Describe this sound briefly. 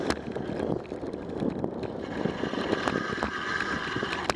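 Wind rushing over a bicycle-mounted camera microphone, with tyre noise from a bicycle rolling on a paved path.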